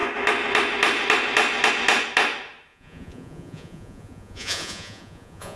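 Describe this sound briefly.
Hammer tapping the channel plate of a Ford AX4N transaxle to break it loose from the case. Each strike rings.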